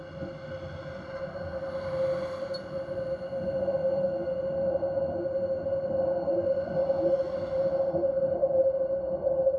Kottbusser Tor, Kreuzberg, Berlin - railing, metal structures, contact
waves of sound heard through contact mics attached to metal structures at Kottbusser Tor, berlin, a vibrating place anyway
(Sony PCM D50, DIY contact mics)
11 June 2016, ~17:00